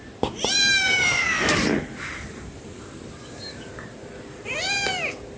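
Kitten meowing twice: a long meow falling slightly in pitch about half a second in, then a shorter rising-and-falling meow near the end.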